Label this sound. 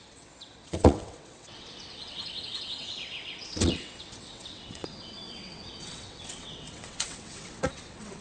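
wooden poles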